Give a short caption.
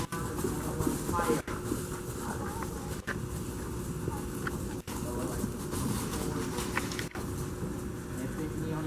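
Horses' hoofbeats on the soft sand footing of an indoor riding arena as several horses move around the ring, with faint voices and a steady low hum.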